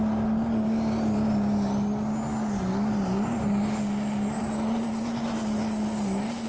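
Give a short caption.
Super stock diesel pulling trucks under full throttle on the sled.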